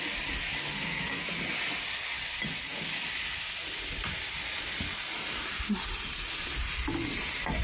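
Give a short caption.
Chicken fajita mix sizzling steadily on a hot kamado half-moon griddle plate, with scattered scrapes and taps of a wooden spatula as the food is scooped off into a bowl.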